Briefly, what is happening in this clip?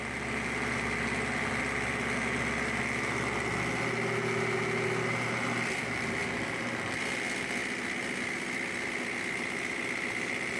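Diesel injection-pump test bench running steadily, driving an Isuzu 4HG1 inline four-plunger injection pump with its lines feeding the bench's test injectors. The pump is being calibrated.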